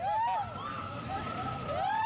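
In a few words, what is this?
screaming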